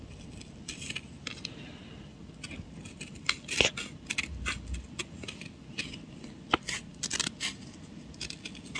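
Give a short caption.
Scissors snipping around the edges of a tape-covered paper cutout: a scattering of quiet, short, irregular snips.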